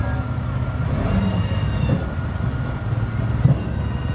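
Engine of a small cargo truck loaded with cassava running at low revs, a steady low drone as it creeps across a weighbridge.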